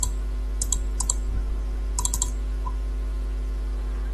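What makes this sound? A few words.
computer mouse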